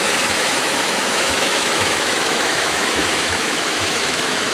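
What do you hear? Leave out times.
Breaking surf, a steady loud wash of rushing water.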